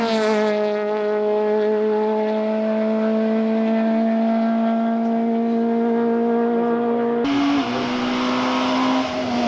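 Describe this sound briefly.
Rally car engines at full throttle on a tarmac hillclimb, one car after another.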